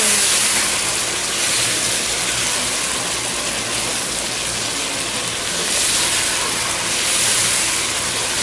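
Chicken pieces sizzling in ghee in a non-stick pot while they are stirred and turned with a slotted plastic spoon. The sizzle swells with each stroke, about every second or so, over a steady low hum.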